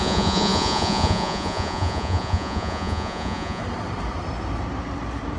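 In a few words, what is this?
tram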